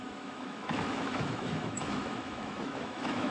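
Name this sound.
boat engine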